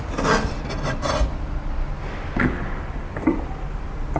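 Cleaver cutting through the root base of a shimeji mushroom cluster on a bamboo cutting board: scraping strokes in the first second and a half, then a few light knocks as the mushrooms are handled.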